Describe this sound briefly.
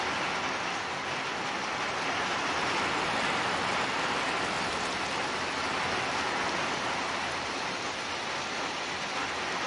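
Heavy rain pouring down steadily in a summer storm downpour.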